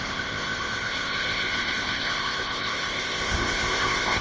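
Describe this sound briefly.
Waterfall plunging into a pool: a steady rush.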